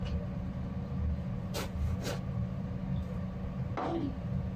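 Chef's knife cutting through a long eggplant onto a wooden cutting board: two light knocks near the middle, a sharp chop about four seconds in and a dull thud near the end, over a steady low hum.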